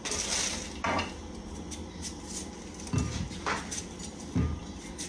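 Potatoes being peeled by hand over a stainless steel sink: light scraping strokes, with a few sharp knocks and clatters of the peeling blade or potato against the metal sink.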